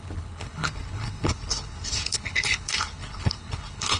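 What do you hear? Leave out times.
A transparent gold-foil sticker sheet being flexed and a sticker peeled off its backing.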